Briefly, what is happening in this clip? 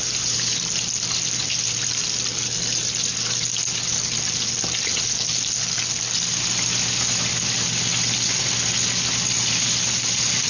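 Tempura-battered chicken wings frying in hot oil in a wok.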